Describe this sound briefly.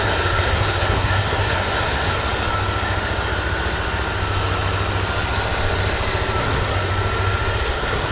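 1985 Chevrolet Corvette's 5.7-litre tuned-port-injection V8 idling steadily.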